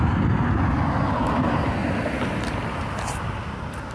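Cars driving across a railroad crossing: their engine and tyre noise fades as they pass, with a few faint clicks in the second half.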